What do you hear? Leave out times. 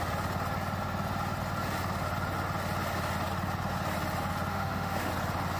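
Small engine of a walk-behind corn harvester running steadily under load as the machine moves along a row of standing corn, a constant drone with a low hum.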